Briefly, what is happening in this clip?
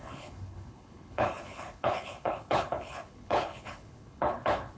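Chalk writing on a small blackboard: short, quiet, scratchy strokes in quick runs.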